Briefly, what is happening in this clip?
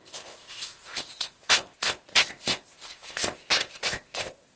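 A deck of oracle cards being shuffled by hand.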